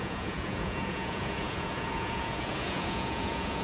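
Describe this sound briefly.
Airbus A330's Pratt & Whitney PW4168A turbofan in the early part of an air-driven start.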